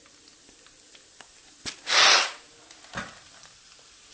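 Chana dal frying in oil in an iron kadai, a faint steady sizzle. About one and a half seconds in comes a loud, short burst of breathy noise, and a smaller one about a second later.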